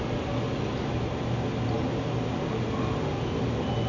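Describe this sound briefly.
Southeastern Class 375 Electrostar electric multiple unit running into a station and braking to a stand.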